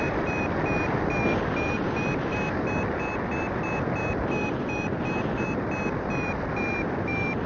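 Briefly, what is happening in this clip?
Paragliding variometer beeping steadily, its pitch drifting up and down as the climb rate changes, over steady wind rush on the microphone in flight.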